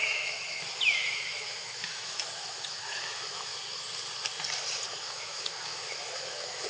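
Two high-pitched monkey cries about a second apart near the start, each a short squeal falling in pitch. Behind them is a steady high insect drone.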